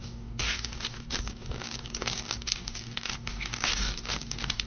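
Foil wrapper of a trading-card pack crinkling and tearing as it is pulled open by hand, a dense run of crackles starting about half a second in.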